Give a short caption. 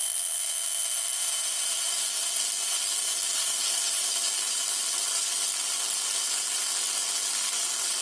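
High-voltage flare corona discharge from a row of blade edges to a metal plate, pulsed by a series spark gap: a loud, steady hissing buzz from the firing spark gap and corona.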